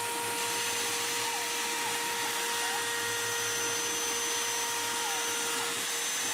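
CNC mill spindle running steadily while milling gear teeth into clear plastic on a 4-axis setup: a faint, constant hum and whine.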